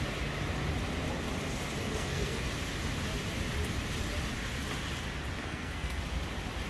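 Steady background din with a low rumble and faint, indistinct voices.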